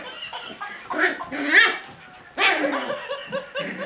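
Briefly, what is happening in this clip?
Plush laughing dog toy barking and laughing in rapid runs of short calls.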